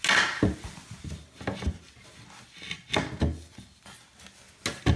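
A cut plywood board being handled and set against the side of a plywood cabinet: a series of wooden knocks and short rubs, the loudest just after the start.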